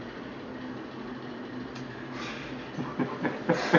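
Steady low background hiss of room tone, with no distinct event.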